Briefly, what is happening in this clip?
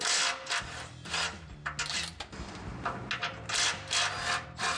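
Cordless impact wrench with a 12 mm socket loosening bolts on a truck's transmission support crossbar. It runs in several short rattling bursts, with metal clinks between them.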